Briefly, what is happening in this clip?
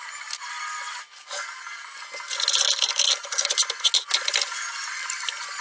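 Handling noise from hands working over an open valve-amplifier chassis and its wiring.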